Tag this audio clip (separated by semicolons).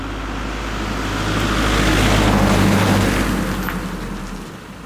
auto; car; pass; road; street